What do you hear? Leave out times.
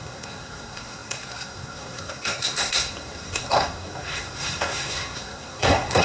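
A utensil scraping and clinking against a glass bowl as thick batter is scraped out into a steel tin.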